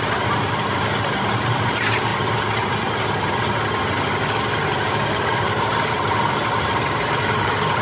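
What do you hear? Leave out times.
Cotton candy machine running, its spinning head giving a steady mechanical hum.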